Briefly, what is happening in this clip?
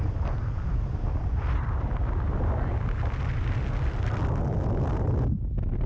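Strong, steady wind buffeting the action camera's microphone as a skydiver descends under an open parachute.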